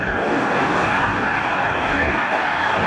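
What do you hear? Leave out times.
Police car sirens.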